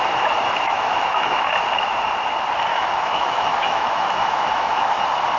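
Steady outdoor background hiss with a few faint small clicks between about a half and one and a half seconds in.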